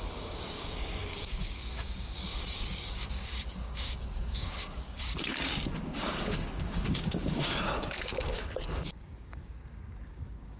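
Aerosol spray paint can hissing as paint goes on, first as a steady spray, then in separate loud bursts with short pauses. It drops to a quieter background near the end.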